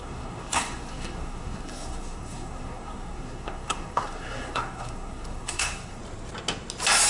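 Scattered clicks and light knocks of cable connectors and parts being handled inside an open PC case, then a loud motor whir lasting about a second near the end, from a cordless drill-driver.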